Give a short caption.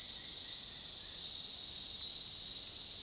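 Rainforest insect chorus.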